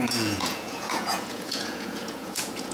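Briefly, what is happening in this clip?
Cutlery and dishes clinking: scattered light clicks and knocks of a spoon and plates being handled at a meal.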